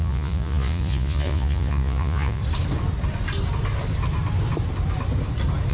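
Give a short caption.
Busy street-market ambience: a steady low traffic rumble with scattered clinks and knocks.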